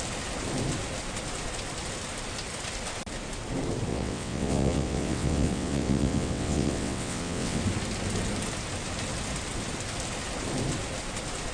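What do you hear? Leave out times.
Steady heavy rain with low rolling thunder.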